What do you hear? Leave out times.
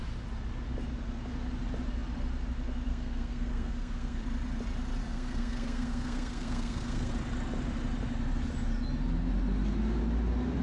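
Road traffic on a wet street.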